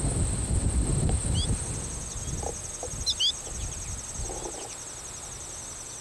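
Outdoor field ambience: a steady high insect trill, joined about one and a half seconds in by a second, pulsing trill. A few short bird chirps come around one and a half and three seconds in, over a low rumble that fades away.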